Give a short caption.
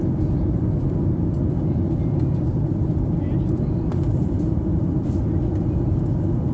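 Steady cabin noise of a Boeing 737-8 in flight, heard from a window seat: a constant low drone of its CFM LEAP-1B engines and the airflow past the fuselage.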